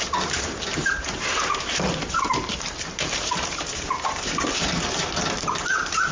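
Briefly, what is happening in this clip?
Litter of four-week-old schnauzer puppies whimpering and squeaking in many short, high cries, over frequent clicks and rustling as they feed from steel bowls on newspaper.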